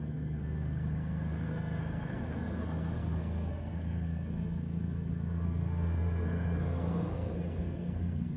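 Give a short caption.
Diesel train's engine running under power.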